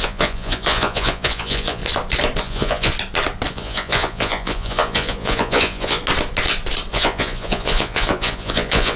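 A deck of tarot cards being shuffled by hand: a long, quick run of card flicks and clicks that dies away just before the end.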